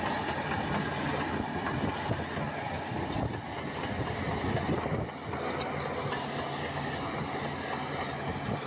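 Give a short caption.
Crawler bulldozer working: a steady diesel engine under load.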